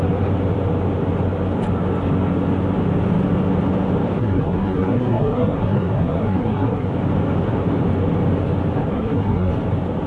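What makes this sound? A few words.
vehicle interior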